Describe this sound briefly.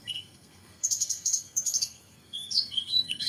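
Male kolibri ninja (Van Hasselt's sunbird) singing without pause in a fast run of short, high chirps and trills, with mimicked phrases of other songbirds worked in.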